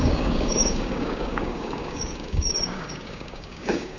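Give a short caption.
Wind on the camera microphone and rolling, rattling noise from an e-mountain bike ridden fast down a dirt forest trail.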